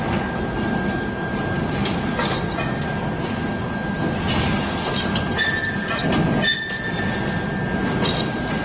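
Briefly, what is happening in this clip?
Concrete pipe reinforcement cage welding machine running.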